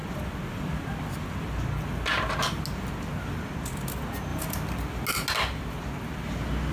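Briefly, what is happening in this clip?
Scissors snipping through a paperboard cream carton.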